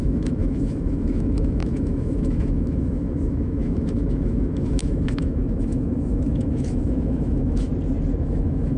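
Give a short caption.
Car driving, heard from inside the cabin: a steady low rumble of engine and road noise.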